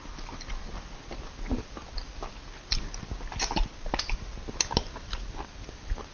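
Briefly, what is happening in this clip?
A person chewing fufu with peanut soup, eaten by hand.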